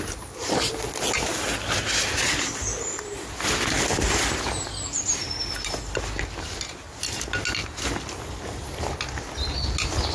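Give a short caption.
Rustling and flapping of a nylon Lawson hammock as it is pulled out of its stuff sack and spread on the ground, with irregular clicks and knocks of its poles and fittings and footsteps on leaf litter.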